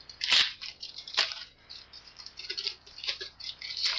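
1995 Topps Finest baseball cards being handled and flipped through one by one: light card clicks and slaps, the sharpest about half a second and one and a half seconds in, followed by a scatter of softer ticks.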